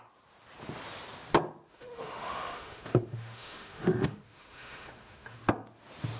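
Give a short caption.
Hardwood boards being set down on a wooden workbench top and pushed against wooden bench dogs: a run of irregular wooden knocks and clacks, with rubbing and sliding between them.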